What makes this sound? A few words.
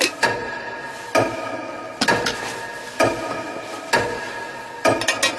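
clock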